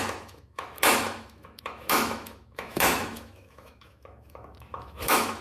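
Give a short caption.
An automatic punch snapping again and again against the metal of a glass door's bottom pivot, peening the adjustment threads so they can't back down.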